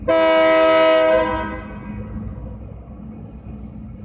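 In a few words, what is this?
train horn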